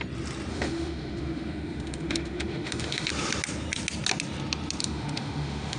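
Cats crunching dry cat food: a quick, irregular run of sharp crackling clicks about three to four seconds in, over a steady low hum.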